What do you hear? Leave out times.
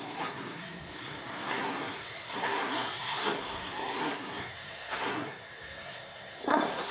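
Bench buffing machine running, its spinning buffing wheel scraping against an aluminium motorcycle front brake plate pressed to it for polishing, with louder surges whenever the part is pushed harder into the wheel.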